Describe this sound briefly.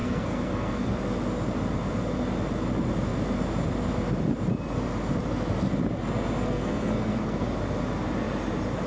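Steady drone of a ro-ro passenger ferry's engines and machinery heard from its open deck, with a few steady hums over a dense rumble.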